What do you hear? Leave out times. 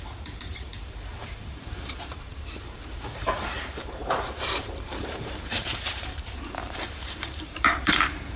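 Paintbrush stirring and tapping paint inside a small steel cup.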